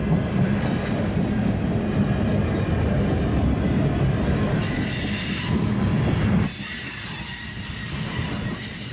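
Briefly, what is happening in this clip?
Freight cars rolling past on jointed track: a steady rumble of steel wheels on rail, with high-pitched wheel squeal sounding on and off.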